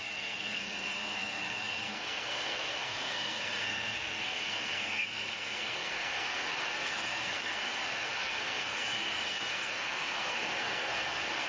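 Band saw running and cutting into the wall of a steel square tube fed by hand: a steady high whine over the hiss of the blade in the metal, with a small click about halfway through.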